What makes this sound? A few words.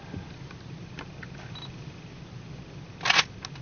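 camera shutter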